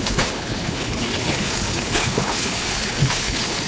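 Spiced potatoes sizzling in a cast-iron skillet over a gas burner, with a steady hiss. A fork scrapes and taps against the pan a few times as it mashes the potatoes.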